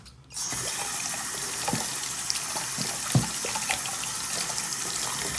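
Bathroom sink tap turned on about half a second in and running steadily as hands are rinsed under the stream, with a couple of brief knocks from the hands, then turned off near the end.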